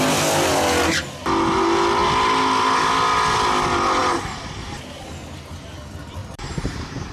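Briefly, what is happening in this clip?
Big-turbo Chevy pickup engine held at high, steady revs during a burnout, its rear tires spinning in a cloud of smoke.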